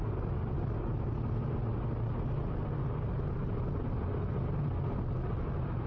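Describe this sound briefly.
Steady road and engine rumble of a car driving on a highway, heard from inside the cabin through a dashcam microphone.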